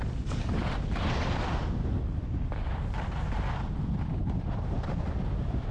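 Wind buffeting the camera microphone during a downhill ski run, with the hiss of skis scraping over the snow coming in surges, the strongest about a half to one and a half seconds in.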